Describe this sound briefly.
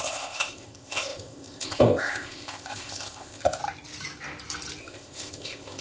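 Blended drumstick-stem pulp being strained through a steel mesh strainer into a steel bowl: juice dripping and trickling through the mesh, with several sharp clinks and scrapes of the strainer against the bowl as the pulp is pressed.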